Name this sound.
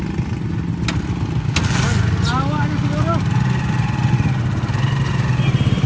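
motorcycle engine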